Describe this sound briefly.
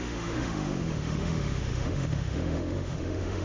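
Dirt bike engine ridden on a motocross track, rising in pitch and dropping back again and again as the throttle is opened and closed.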